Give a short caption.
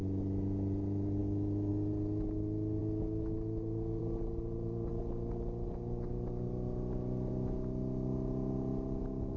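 Honda CBX750 cafe racer's inline-four engine running under way, with wind rushing past.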